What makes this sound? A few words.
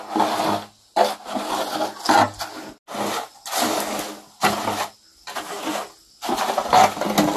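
trowel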